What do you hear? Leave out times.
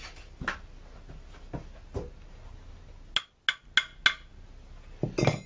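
Steel gear parts and washers clinking and knocking against the cast-iron case of a T-90 transmission as the cluster gear is dry-fitted by hand, without grease. A few light knocks come first.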